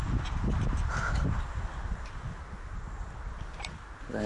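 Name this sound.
wind noise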